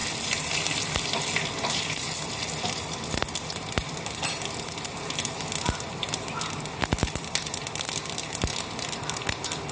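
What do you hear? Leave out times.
Tadka of mustard seeds, green chillies and curry leaves sizzling in hot oil in a small aluminium pan, with scattered sharp crackling pops as the mustard seeds burst.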